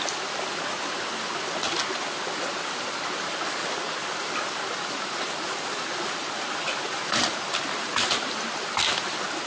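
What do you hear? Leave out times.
Steady background hiss.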